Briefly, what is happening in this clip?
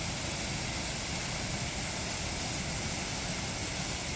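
Water pouring over a small concrete weir and splashing into a shallow river: a loud, steady rushing with no change throughout.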